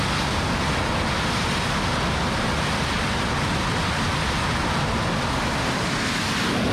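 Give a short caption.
F/A-18 Super Hornet jet engines running at high power, a loud steady roar.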